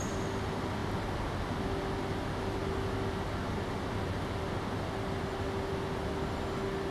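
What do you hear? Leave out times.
Steady rumbling hum of a shinkansen station with a train standing at the platform.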